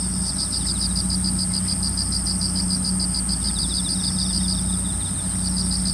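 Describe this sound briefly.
Chorus of summer insects.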